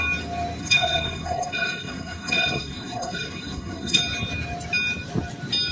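Locomotive bell ringing about once a second over the low rumble of a passing train.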